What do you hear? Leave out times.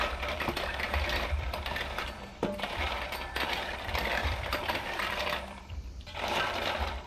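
Apple snail shells clattering and clinking against each other and the aluminium basin as they are stirred in water with a stick, with some sloshing.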